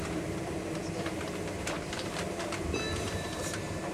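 Enoden electric train running along the track, heard from inside the front car: a steady rumble with irregular clicks from the wheels over the rails. About two and a half seconds in, a high, steady ringing tone joins and holds for over a second.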